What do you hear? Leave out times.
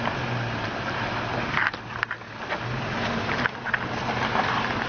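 A four-wheel drive's engine running at low revs as it crawls down a steep muddy track, under a steady hiss of wind and rain, with a few sharp taps.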